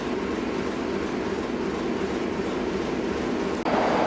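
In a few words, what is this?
diesel locomotive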